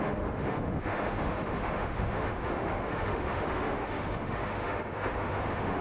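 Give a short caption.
Motorcycle engine running steadily while riding, with heavy wind rush on the microphone.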